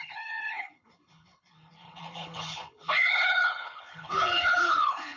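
Indian peafowl calling: a series of calls, each one arching up and then down in pitch. A short two-note call comes at the start, then after a pause two longer calls about three and four and a half seconds in.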